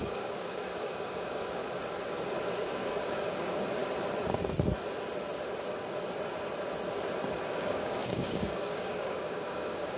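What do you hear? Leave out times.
Dyson vacuum cleaner running steadily as its bare wand sucks up lint, hair and small beads from carpet.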